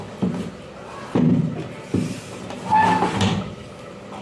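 Several knocks and clunks as a home theater amplifier board with a metal heatsink is handled and its wires are connected on a workbench. The loudest come about a second in and about three seconds in, the later one with a brief metallic ring.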